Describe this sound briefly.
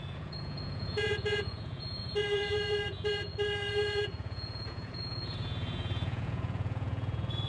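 Auto-rickshaw engine running with road traffic, heard from inside the open cab. Horns honk over it.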